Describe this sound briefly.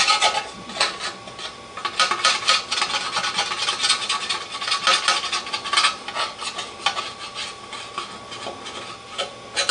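A screwdriver scraping stuck grime and residue loose from a metal engine part, in quick, irregular rasping strokes with small clinks of metal on metal.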